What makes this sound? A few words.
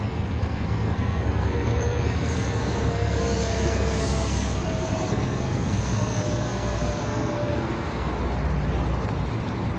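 traffic noise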